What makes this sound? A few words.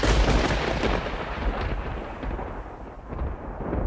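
rumble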